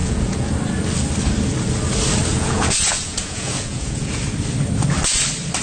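Two sharp, whip-like cracks about two and a half seconds apart: blows struck with a red hand-held object.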